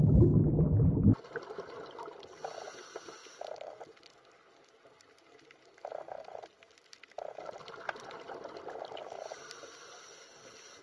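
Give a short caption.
Underwater ambience: a dense, low rumble of moving water with bubbling and gurgling.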